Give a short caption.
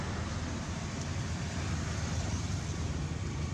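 Steady low rumble of a distant engine.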